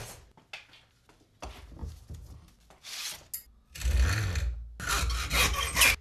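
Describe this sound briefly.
Hand saw cutting a small block of wood held in a bench vise.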